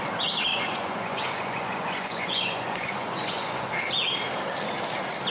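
Short, high calls from a small animal, repeated about every one to two seconds over a steady outdoor background hiss.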